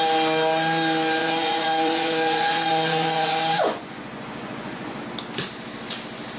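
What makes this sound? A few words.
orbital sander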